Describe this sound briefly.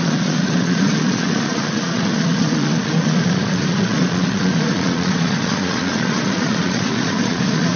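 Miller racing engine starting.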